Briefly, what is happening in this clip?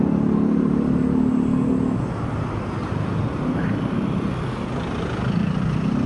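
Road traffic: engines of motor vehicles going by, the engine hum swelling and fading several times.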